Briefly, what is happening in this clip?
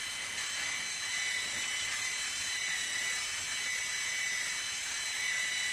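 Mac Allister handheld electric belt sander with a 40-grit belt grinding the crudely cut runner faces of a cast aluminium intake manifold flat.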